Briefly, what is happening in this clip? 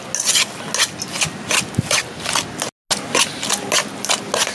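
A metal spoon stirring and scraping a wet mix of chopped vegetables and egg in a stainless steel bowl, with many quick clinks of the spoon against the bowl.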